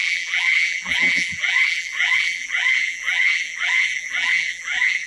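An animal's rhythmic call, one short downward-sliding note about twice a second, over a steady high-pitched ringing tone.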